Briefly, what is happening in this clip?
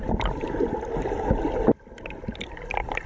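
Water splashing and gurgling around a swimmer in a pool, picked up by a camera dipping in and out of the water, with many sharp splashes.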